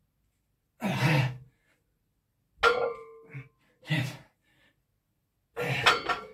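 A weightlifter breathing out hard in short grunting bursts, five in a row, while pulling reps of a 127.5 kg deadlift. Two of the bursts, about two and a half and five and a half seconds in, come with a short ringing metal clank.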